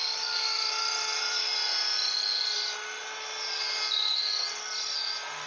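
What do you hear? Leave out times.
Trim router with a roundover bit running at full speed, its high motor whine sagging slightly in pitch under load while a square wooden strip is fed through and rounded into an 8 mm dowel, with a rough scratchy cutting noise.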